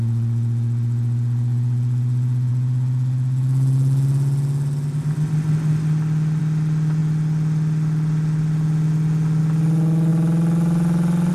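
1970 Pontiac Trans Am's Ram Air III 400 V8 running loud under a steady pull, its note climbing gradually as the car gains speed. It rises more quickly about three and a half seconds in and wavers briefly just after.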